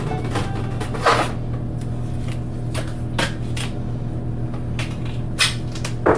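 Duct tape being pulled off the roll and torn into strips: short, sharp rips, the loudest about a second in and twice close together near the end, with quieter crackles between, over a steady low hum.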